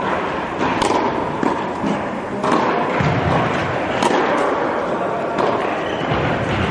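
Tennis ball struck with a racket again and again during a rally: sharp hits about every one and a half seconds, with duller thuds between them.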